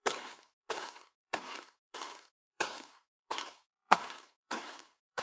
Footsteps Gravel+Dirt 2
Boots, Dirt, effect, Foley, Footstep, Footsteps, Grass, Ground, Leather, Microphone, NTG4, Paper, Path, Pathway, Rode, Rubber, Run, Running, Shoes, sound, Stroll, Strolling, Studio, Styrofoam, Tape, Walk, Walking